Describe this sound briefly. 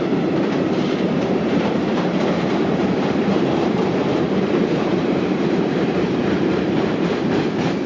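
A train running along the station tracks and moving away.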